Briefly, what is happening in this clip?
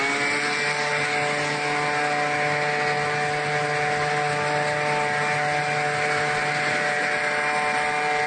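Hitachi RB24EAP's 23.9cc two-stroke engine blowing leaves.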